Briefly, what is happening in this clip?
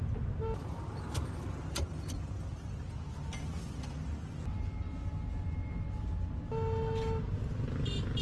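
Steady rumble of street traffic.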